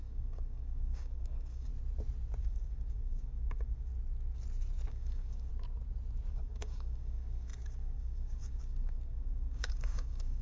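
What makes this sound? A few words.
screwdriver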